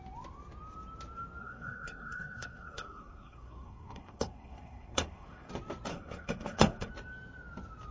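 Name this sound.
siren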